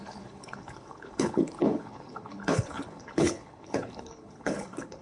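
Steel ladle stirring thick curry in a stainless-steel pot, knocking against the pot in a series of irregular clinks with wet sloshing between them, starting about a second in.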